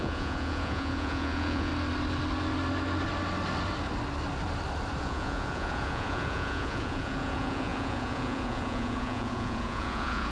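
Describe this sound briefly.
A vehicle's engine running with road noise while driving, the engine note drifting slowly up and down with speed.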